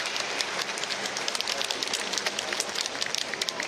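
Audience applauding: many hands clapping in an irregular patter that builds through the middle and thins out near the end.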